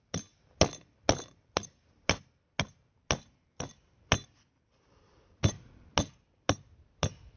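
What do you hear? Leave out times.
Hammer blows on the head of a 36-inch steel trap stake, driving it into the ground to anchor a foothold trap.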